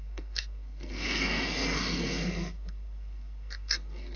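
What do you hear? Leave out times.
Craft knife drawn along a plastic ruler, cutting paper in two scraping strokes.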